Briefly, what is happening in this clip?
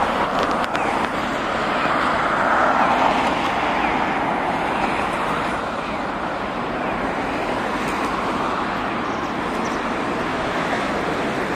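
Road traffic on a wide multi-lane road.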